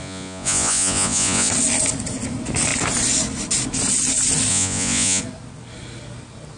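Sheets of lined notebook paper rustling and crinkling with a few sharp crackles as the pages are handled and shuffled, lasting about five seconds.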